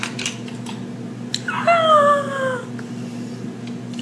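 A few light clicks of items being handled, then a cat meows once: a single call, falling slowly in pitch, about a second long.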